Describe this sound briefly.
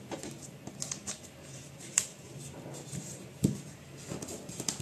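A sheet of A4 printer paper being folded and creased by hand: faint, irregular rustling and crackling with a few sharper clicks as folds are pressed flat.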